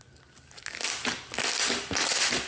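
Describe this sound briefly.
Glossy glitter slime, clear slime tinted with eyeshadow, being stretched, folded and squeezed by hand, giving crackling and popping sounds in several bursts with quiet pauses between.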